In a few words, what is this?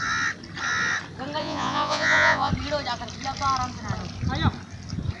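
bird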